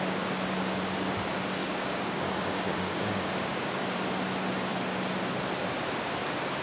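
Steady rushing of water spilling over a four-foot man-made dam inside a cave, with a steady low hum through most of it.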